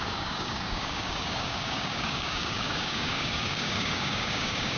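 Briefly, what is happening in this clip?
Small creek waterfall pouring over a low wooden weir: a steady rushing of falling water that grows gradually louder.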